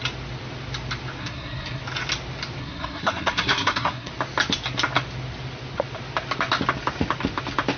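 Light metallic clicks and clinks of parts being handled as the accumulator is worked off a Honda automatic transmission's valve body, coming in quick clusters from about a third of the way in. A steady low hum runs underneath.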